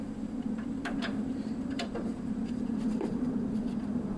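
Ratchet wrench working a rusted, stuck bolt on the truck's front suspension: a few scattered metallic clicks about a second apart, the sharpest just past three seconds. A steady low hum runs underneath.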